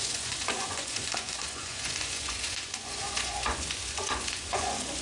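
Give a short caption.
Fried chicken pieces with shallots and crushed chilli sizzling in a nonstick pan while a spatula stirs them, with repeated scrapes and knocks of the spatula against the pan.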